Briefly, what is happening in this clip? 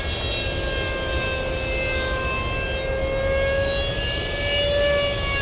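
Electric ducted fan of a 64 mm RC MiG-15 model jet whining in flight, its pitch drifting slowly up and down.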